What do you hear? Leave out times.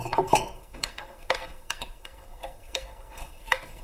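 Chicken wire being bent and linked around a glass vase by hand: irregular light metallic clicks and scrapes as the wire ends are twisted together.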